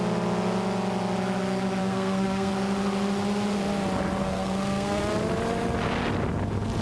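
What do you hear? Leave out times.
DJI Phantom 2 quadcopter's electric motors and propellers whining on the onboard camera's microphone.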